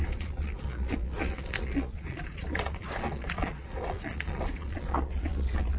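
A litter of 4.5-week-old puppies moving about and making small grunts and squeaks, with scattered light clicks and scrabbling.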